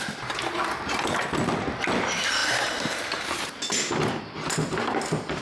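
Irregular metal clunks and knocks as a rebuilt ATV engine is worked into its frame, the engine catching against a mount.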